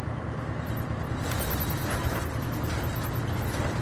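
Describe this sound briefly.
Mitsubishi Fuso New Aerostar (KC-MP747M) city bus on the move, heard from inside the passenger cabin.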